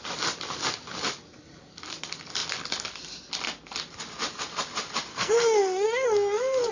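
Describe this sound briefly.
Plastic snack bag crinkling as it is handled and rummaged in, in irregular crackles.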